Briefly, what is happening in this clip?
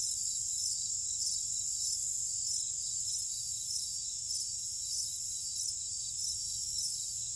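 Chorus of crickets chirping steadily, a dense high trill that pulses at an even rate.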